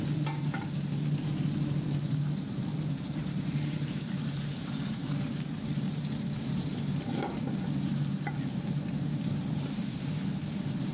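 Beef short ribs sizzling in hot fat in a frying pan, a steady frying hiss over a low steady hum. A few light clicks of tongs on metal come as the ribs are lifted out, about half a second in and twice more past the middle.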